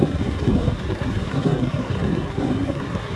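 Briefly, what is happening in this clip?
Scania G490 truck's diesel engine idling steadily.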